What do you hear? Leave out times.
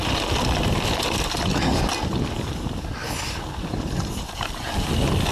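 Mountain bike riding fast over dirt singletrack: wind buffeting the microphone, knobby tyres rumbling on the dirt, roots and stones, and the bike rattling with frequent knocks over bumps.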